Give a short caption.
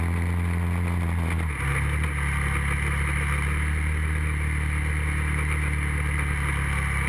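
2008 Kawasaki KFX450R quad's single-cylinder four-stroke engine, heard from a camera mounted on the quad's rear, running under throttle in sand.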